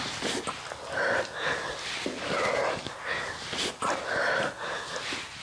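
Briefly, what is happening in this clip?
A woman breathing hard through a fast bench exercise.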